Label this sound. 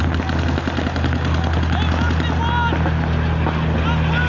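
paintball marker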